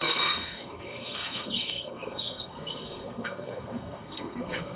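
A ceramic plate clinks once, loudly and briefly, just after the start. Then come soft eating sounds: chewing, and small clicks as fingers pick food from the plate.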